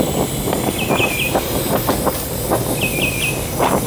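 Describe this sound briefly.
Gas brazing torch hissing as it heats a cast iron part.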